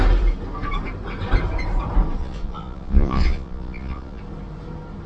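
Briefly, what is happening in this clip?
CAT hydraulic excavator heard from inside its cab.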